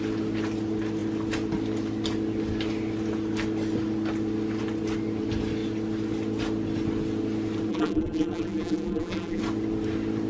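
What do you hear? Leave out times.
Hands kneading corn tortilla dough in a ceramic bowl: soft wet squishes and small irregular taps against the bowl. A steady low hum runs underneath.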